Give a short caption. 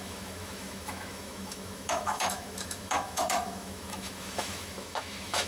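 Irregular metallic clicks and light knocks of a hex key working the socket cap screws of a steel clamp block on a lathe bed, with small metal parts being handled, over a steady low hum.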